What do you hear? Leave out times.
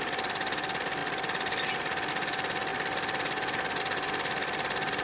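A steady mechanical whirr with a fast, even rattle and a faint whine, unchanging throughout.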